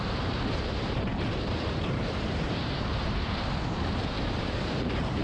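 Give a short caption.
Heavy wind buffeting on an action camera's microphone from skiing straight down at about 50 to 70 km/h, a loud, constant rushing noise.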